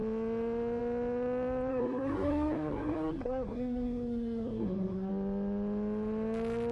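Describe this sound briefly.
Kawasaki Ninja H2's supercharged inline-four idling steadily.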